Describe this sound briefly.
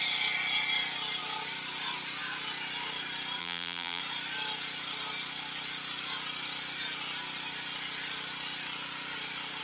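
Pressure washer running steadily, a constant motor hum under a hiss.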